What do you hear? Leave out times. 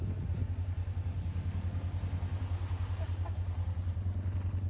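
Polaris RZR side-by-side engines running with a steady low, fast pulse throughout, as one RZR drives through a shallow water crossing and pulls alongside.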